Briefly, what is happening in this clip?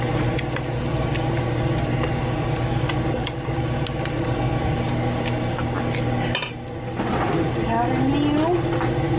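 Kitchen range hood fan running with a steady hum.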